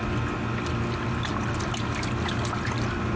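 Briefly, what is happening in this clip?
Shallow water in a plastic kiddie pool splashing and trickling as a dog paws and steps through it, with small scattered splashes over a steady low hum.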